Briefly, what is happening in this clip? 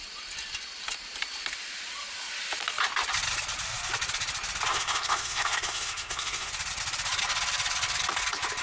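Scattered small clicks and rubbing of gloved hands handling plastic paint mixing cups and a cloth.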